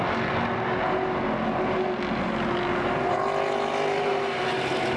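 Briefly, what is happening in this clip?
A pack of race trucks running laps on a short asphalt oval, their engines at racing speed. The sound swells as trucks pass close and fades as they go round, with engine pitch rising and falling through the turns, several times over.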